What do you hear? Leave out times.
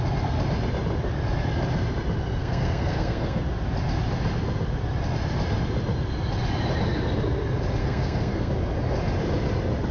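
A passenger train hauled by an EP20 electric locomotive passing close at speed.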